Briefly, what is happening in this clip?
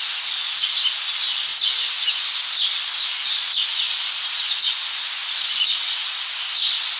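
Forest ambience: a steady high hiss with many quick, high bird chirps.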